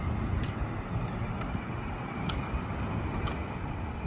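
Steady low rumble of motor-vehicle running and road noise, with a light click about once a second.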